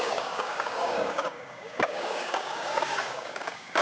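Skateboard wheels rolling over the concrete of a skate bowl, a steady rolling rumble, with a sharp clack about halfway through and a louder clack near the end.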